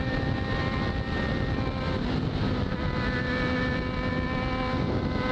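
Yamaha XJ6's inline-four engine running at steady cruising revs, with a constant rush of wind and road noise underneath.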